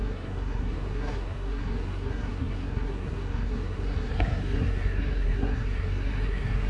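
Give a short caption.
Engine aboard an outrigger fishing boat running steadily.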